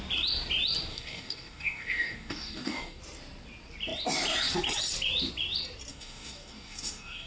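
Small birds chirping in short sliding notes. The chirps come in little groups: about half a second in, a busier run near the middle, and a couple near the end. A brief low rumble comes just at the start.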